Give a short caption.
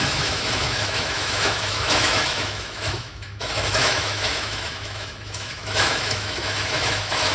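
Whole spice seeds frying in hot oil in an aluminium pot, a steady sizzle that swells and eases, over a low electrical hum.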